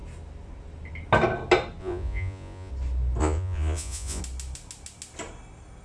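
A pot knocking twice against a hard surface, then a gas stove's igniter clicking rapidly, about eight clicks in just over a second.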